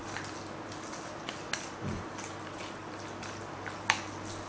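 Jajangmyeon noodles being chewed close to the microphone: a few short wet clicks and smacks, the loudest about four seconds in, over a steady low hum.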